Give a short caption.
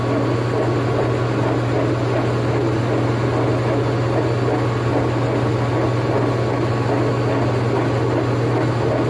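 Metal lathe running steadily, its cutting tool facing the spinning 4DR5 cylinder head: a rough scraping of the cut over a constant motor hum.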